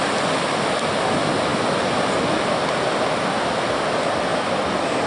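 Heavy ocean surf breaking: a steady rush of whitewater with no pauses.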